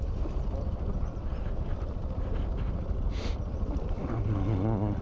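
Bajaj Pulsar NS200 motorcycle running on the move, with heavy wind rush on the microphone. A short hiss about three and a half seconds in.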